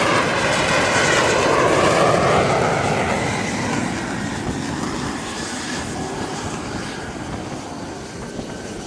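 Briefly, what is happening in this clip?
F-35C jet engine as the fighter comes in and lands on a carrier deck.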